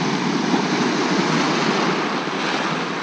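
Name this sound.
waves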